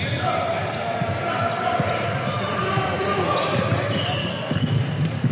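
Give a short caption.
A basketball being dribbled on a hardwood gym floor, with players and spectators talking and calling out in the echoing hall.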